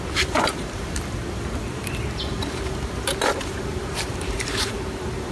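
Wooden top bars of a top bar beehive knocking and scraping as they are shifted by hand: two short clusters of clicks, about a second and about three seconds in, then a few lighter ticks. Underneath, a faint steady hum of honeybees.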